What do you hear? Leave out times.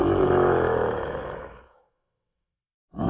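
Lion roar, looped.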